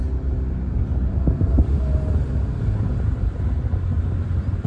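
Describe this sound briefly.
Car on the road: the engine note rises in steps again and again as it accelerates through the gears, over a steady low road rumble.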